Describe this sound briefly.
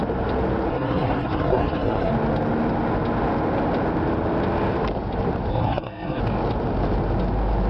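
Steady car cabin noise while driving on a wet road: engine, tyre and road noise under a deep rumble, with a few short clicks.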